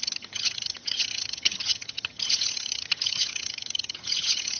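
Plastic gear and ratchet mechanism of a Transmetals 2 Prowl action figure clicking and whirring as its back button is pressed, spinning the wings and head round. A light, high rattle in runs with short breaks between them.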